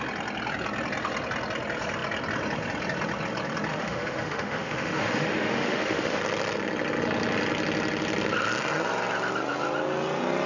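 Nitrous-fed drag-racing pickup truck's engine running at the start line, then launching hard about five seconds in and accelerating away, its pitch climbing again and again through the gears.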